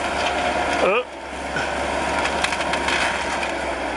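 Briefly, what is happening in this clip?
Caterpillar D8 crawler dozer's diesel engine running hard as the blade drives into an old Chevy pickup.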